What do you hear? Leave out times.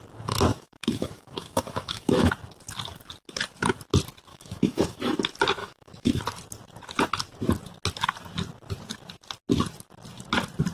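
A hand squeezing and mixing mashed roasted eggplant with chopped raw onion and coriander in a plastic bowl.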